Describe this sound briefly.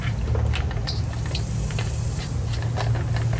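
Hands squishing and turning pieces of stingray in a wet chili-sauce marinade in a stainless steel bowl: scattered small wet clicks and squelches.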